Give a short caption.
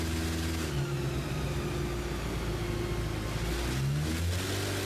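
MV Agusta Brutale 1090RR's inline-four engine running on a chassis dyno with the exhaust dB killer fitted, held at steady engine speeds.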